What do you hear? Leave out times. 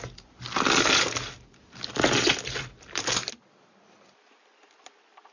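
Glossy slime squeezed and kneaded by hand, giving bursts of wet crackling and popping as trapped air bubbles burst.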